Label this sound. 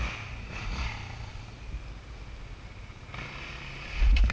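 dirt bike engine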